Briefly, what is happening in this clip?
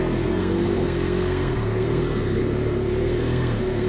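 Honda Foreman 500 ATV's single-cylinder engine revving up and down as it is driven through mud, its pitch rising and falling repeatedly.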